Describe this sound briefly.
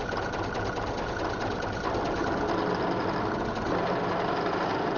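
Drill press running with a step drill cutting through a thin oiled metal plate, opening a 1/8-inch pilot hole up to the 25/64-inch step.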